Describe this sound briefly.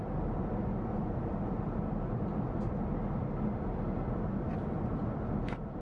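Steady roar of cabin noise inside an Airbus A350 in flight, from its Rolls-Royce Trent XWB engines and the airflow.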